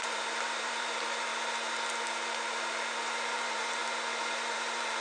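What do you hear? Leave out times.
Steady hum with hiss and a fixed pitched drone, like a running room appliance or fan.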